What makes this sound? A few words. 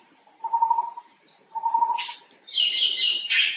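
bird, monkey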